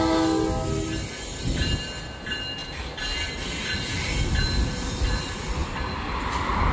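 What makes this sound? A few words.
train horn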